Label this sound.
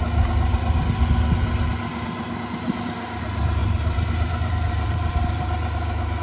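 truck engine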